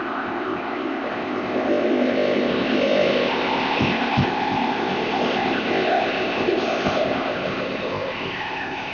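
Kintetsu electric commuter train pulling into a station and braking. Its traction motors whine in several tones that fall steadily in pitch as it slows, over the rumble of wheels on the rails.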